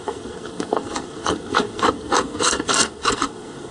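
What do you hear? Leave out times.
Screwdriver turning out a small screw that holds a receiver's metal lamp housing: a run of light, irregular clicks and ticks.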